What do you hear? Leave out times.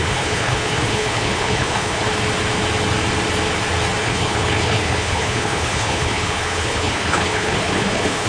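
Homemade single-coil DC motor running: the enamelled copper wire coil spinning, its bare axle ends rattling and scraping steadily in the bent-wire supports as they make and break contact.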